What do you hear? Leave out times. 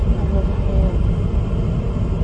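Steady low rumble inside a car's cabin from the running vehicle.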